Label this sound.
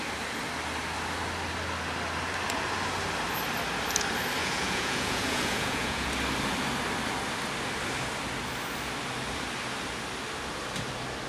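road traffic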